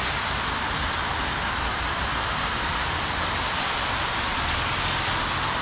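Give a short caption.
Steady road noise of a car driving on rain-wet roads: an even tyre hiss over a low rumble.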